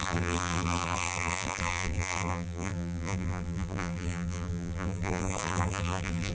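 Sticker sheets being handled, flipped and bent, the paper rustling and crackling faintly in short bursts with small clicks, loudest about one and a half seconds in and again near the end.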